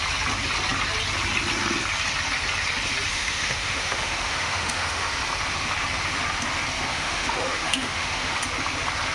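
Oil sizzling in a wok on a gas stove, a steady even hiss, with a few light clicks of metal tongs against a pot near the end.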